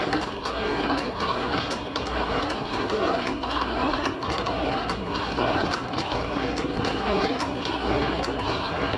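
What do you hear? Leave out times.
Antique Silver Mfg Co hand-crank drill press being cranked, its gears and drive ratchet clicking rapidly as a 3/8-inch bit bores into steel rail without a pilot hole.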